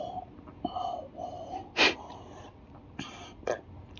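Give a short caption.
A young child's quiet mouth sounds and breaths: short hums and puffs of air through pursed lips.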